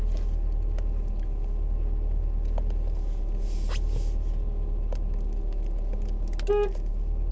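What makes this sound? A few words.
car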